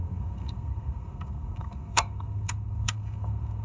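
A steel spanner clicking against a socket tool as it is worked onto a nut: three sharp metal clicks a second or two in, over a steady low hum.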